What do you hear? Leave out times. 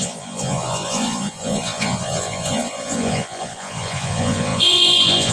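Wet squelching and sloshing of a hand working fish pieces through masala paste in a steel bowl.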